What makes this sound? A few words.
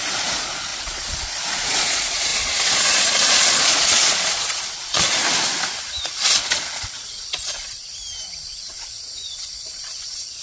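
rustling vegetation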